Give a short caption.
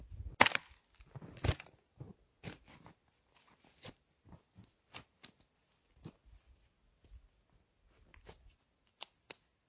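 Crunching snow and the rustling and clicking of gear being handled by hand.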